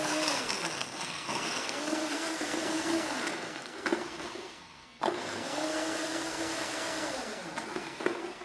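Two Cecotec Power Black Titanium jug blenders (1800 and 2000) running their preset ice-crush and smoothie programs, blending coffee with ice cubes. The motor speeds up, holds, then slows down in repeating cycles of a few seconds, cutting out briefly about four and a half seconds in and again near the end.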